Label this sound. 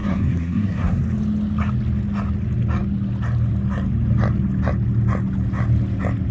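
dog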